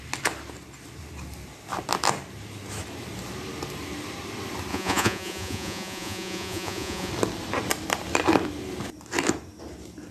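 A small knife blade cutting and picking at the stitching threads of a kapok mattress's fabric cover: irregular short scratchy snags and rustles of cloth, over a low steady rumble.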